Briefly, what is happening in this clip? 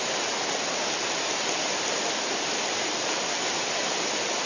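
Shallow creek rushing steadily over rocks, an even, unbroken water noise.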